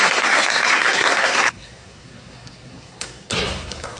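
Spectators in a hall applauding and cheering after a table tennis point, cut off abruptly a little under halfway through. Then a quiet room, with a few sharp knocks near the end as play resumes.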